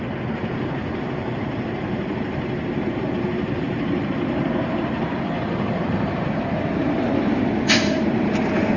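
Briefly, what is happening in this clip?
Steady rumble of road traffic.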